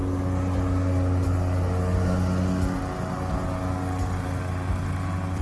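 John Deere Z970R zero-turn mower's V-twin engine running steadily under mowing load.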